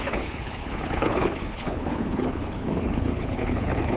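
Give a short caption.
Mountain bike rolling down a trail: an uneven rumble of tyres over the ground, swelling and easing, with wind buffeting the microphone and a few sharp rattles.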